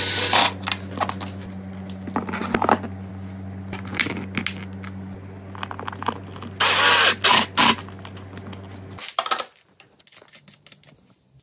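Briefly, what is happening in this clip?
Workshop handling of motorcycle airbox parts: clicks and scrapes of plastic and metal pieces, with three short bursts of a power drill-driver running.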